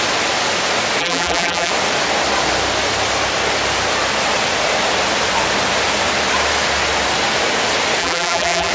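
Heavy rain pouring down in a steady, dense hiss, with no breaks or separate impacts.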